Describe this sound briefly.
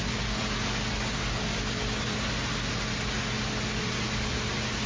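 Steady machine hum with a low tone and an even hiss, constant throughout.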